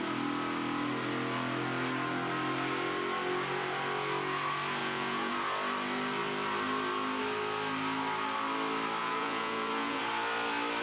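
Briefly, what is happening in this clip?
GM Performance Parts CT525 crate engine, an LS-based V8, running at wide-open throttle against the load of an engine dyno during a power pull. Its note climbs slowly toward nearly 6,900 rpm.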